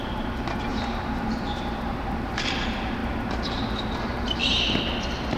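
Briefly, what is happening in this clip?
Tennis rally.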